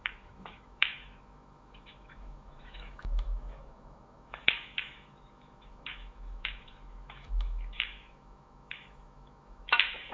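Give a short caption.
Snooker balls clicking: the cue striking the cue ball and hard resin balls knocking into each other, a string of short sharp clicks at uneven intervals.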